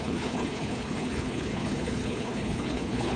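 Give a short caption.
Steady background hum, with a few faint short clicks as a toasted grilled cheese sandwich is bitten and chewed.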